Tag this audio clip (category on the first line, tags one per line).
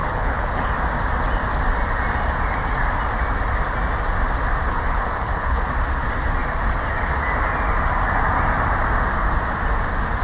Soundscapes > Nature
soundscape
field-recording
phenological-recording
natural-soundscape
meadow
alice-holt-forest
raspberry-pi
nature